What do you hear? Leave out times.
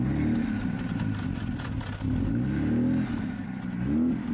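1938 SS Jaguar 100's 3½-litre straight-six engine starting: a few faint clicks.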